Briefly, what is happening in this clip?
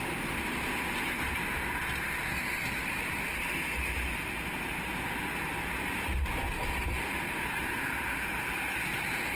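Go-kart engines running in an indoor karting hall, heard as a steady noise.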